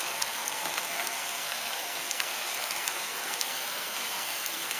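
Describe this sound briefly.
HO scale model train rolling along its track, heard from a camera riding on the train: a steady rushing hiss with a few sharp clicks.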